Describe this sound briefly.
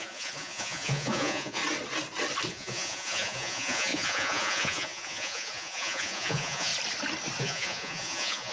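Brown boiled rice water sloshing and splashing unevenly in a plastic basin as it is stirred with a metal utensil.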